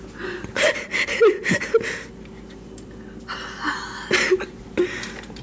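A woman's breathy laughter and gasps in short bursts, with pauses between.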